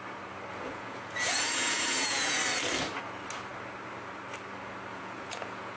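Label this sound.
cordless drill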